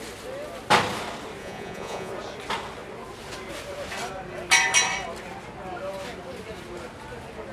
Area adibita a mercato giornaliero dopo il terremoto del 2009. In precedenza era un’area militare adibita ad esercitazioni per automezzi militari.
L'Aquila AQ, Italy, 22 May 2017, ~13:00